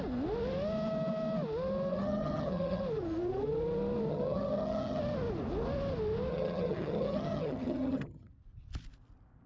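FPV racing quadcopter's brushless motors whining, the pitch swooping up and down with throttle through the flight. The whine cuts out abruptly near the end, followed a moment later by a short knock as the quad comes down in the grass.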